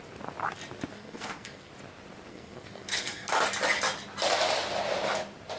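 Rustling and scuffling of a cat at play with a string toy on a rug: quiet at first, then several loud scraping, rustling bursts from about halfway in.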